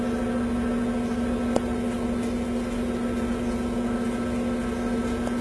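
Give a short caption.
Steady electrical hum: one constant low tone with fainter tones above it over an even hiss, unchanging throughout. There is no sound of the explosion or the fire.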